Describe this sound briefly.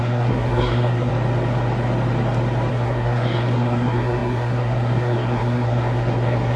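A steady, unchanging low mechanical hum, like a small fan or electric motor running continuously.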